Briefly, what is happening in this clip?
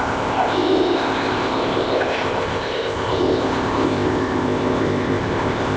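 Tractor engine running steadily, with a constant low hum under a dense mechanical noise.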